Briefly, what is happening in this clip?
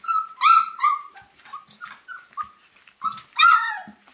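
Flat-coated retriever puppies, 24 days old, giving a string of short, high-pitched yips and little barks, about a dozen.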